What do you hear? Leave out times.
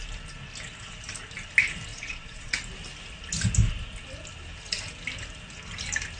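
Tap water running into a sink while raw mackerel is rinsed and rubbed by hand on a plastic cutting board, with splashing and a few soft knocks.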